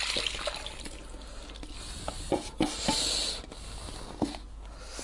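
Spicy noodle broth and wide noodles sliding and splashing from a paper cup into a glass bowl, with a few sharp clicks from chopsticks against the cup and bowl about two and a half seconds in.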